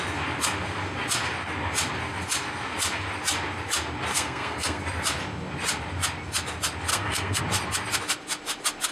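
Pick-and-place machine feeder locking latches being flipped open by hand one after another, each giving a sharp click. The clicks come about every two-thirds of a second and quicken near the end, over a steady machine hum.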